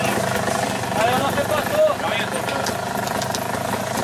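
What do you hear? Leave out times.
Trials motorcycle engine running and being revved.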